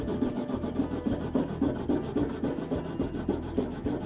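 A bar of green polishing compound rubbed back and forth over the flesh (suede) side of a leather strop on a wooden block, quick repeated scrubbing strokes that charge the strop with compound.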